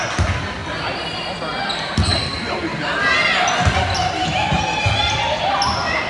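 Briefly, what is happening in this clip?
Indoor volleyball rally in a gym's echo: the ball thuds off players' arms and hands several times, sneakers squeak on the hardwood floor, and players and spectators call out.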